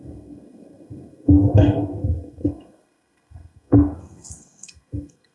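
Handling noise at a lectern and its microphone: two dull knocks about two and a half seconds apart, each with a short ringing tone, then a few lighter clicks near the end.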